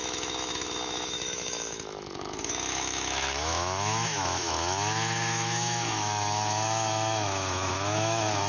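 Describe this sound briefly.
Petrol brushcutter engine idling steadily.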